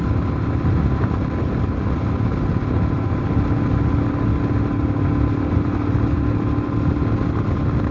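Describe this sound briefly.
Royal Enfield Himalayan's 411 cc single-cylinder engine, fitted with a Tec camshaft, running steadily under load while climbing a grade at about 60–65 mph, with wind rushing over the microphone.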